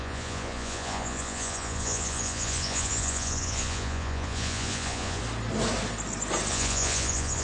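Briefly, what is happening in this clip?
Steady low hum of an idling engine, with small birds chirping high a few times over it.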